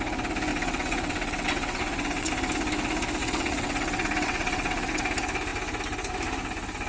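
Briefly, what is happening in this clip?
Farm tractor's diesel engine running steadily under load as it pulls a multi-row seed drill through a field.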